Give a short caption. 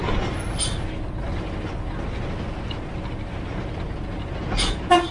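Yangtze River Jingcheng front-engine city bus running, its engine droning steadily.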